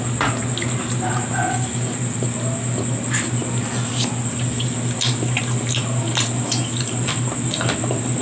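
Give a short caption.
Close-up eating sounds: wet chewing, lip smacks and small sharp clicks as roast chicken is pulled apart and eaten by hand, over a steady low hum.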